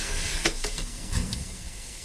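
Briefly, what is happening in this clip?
Elevator car in motion.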